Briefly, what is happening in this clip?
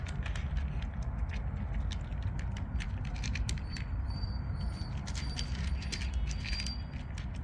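Cat eating dry kibble from a plastic tray: a steady run of crisp crunching clicks as it chews.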